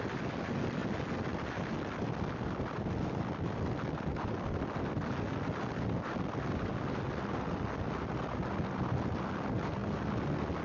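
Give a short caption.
Steady wind rush on a motorcycle-mounted microphone at road speed, with the BMW R nineT's boxer-twin engine running underneath at an even pace.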